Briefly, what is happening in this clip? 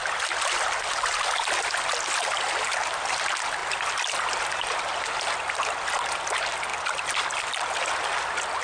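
Sea water lapping and splashing at the shore, full of small irregular splashes. A few gull calls come through.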